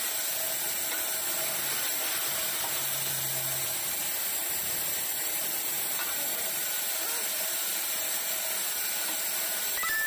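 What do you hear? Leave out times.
Woodworking bandsaw running steadily, a constant whir with much hiss in it.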